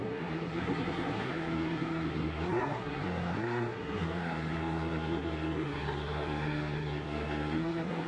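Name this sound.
race car engine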